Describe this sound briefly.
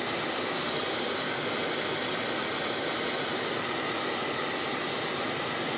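Gas blowtorch burning with a steady, even rushing hiss as it heats a copper tank tube to silver-soldering temperature.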